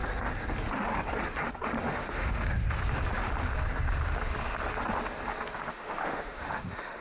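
Mountain bike descending a rough enduro trail at speed: wind rumbling on the camera microphone, tyres on loose rock and dirt, and the bike rattling with many sharp knocks over bumps. It eases off near the end.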